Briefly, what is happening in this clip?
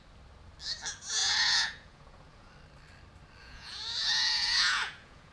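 A baby shrieking.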